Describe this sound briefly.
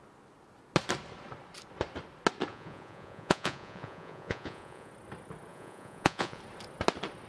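Starmine fireworks display: aerial shells bursting in sharp, irregularly spaced bangs.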